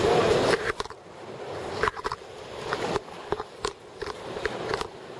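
River water rushing around a raft in whitewater, swelling and fading twice, with scattered sharp knocks and scrapes close to the microphone.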